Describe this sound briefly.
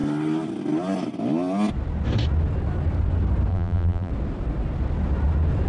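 Dirt bike engine revving.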